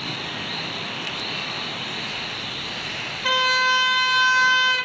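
Freight locomotive's horn sounding a long, loud blast about three and a half seconds in, breaking off briefly near the end and starting again, over a steady hiss.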